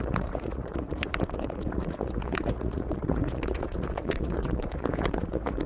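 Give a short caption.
Continuous bubbling, churning water sound full of small crackles and pops, over a low steady hum.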